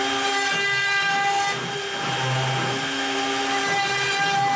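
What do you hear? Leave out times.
CNC router spindle running at a steady high whine while its V-bit engraves quarter-inch plywood.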